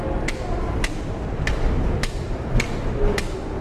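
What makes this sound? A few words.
white cane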